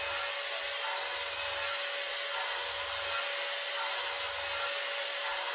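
CNC end mill trochoidally milling a titanium blisk, cooled with liquid nitrogen through the tool and MQL. It makes a steady noisy cutting sound with one constant mid-pitched tone, and a low pulse comes back about every second and a half.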